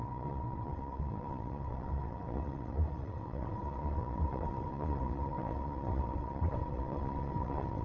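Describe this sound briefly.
Diesel railcar running along the track, heard from inside the car: a steady low rumble carrying a high, steady whine, with a few faint wheel clicks over rail joints.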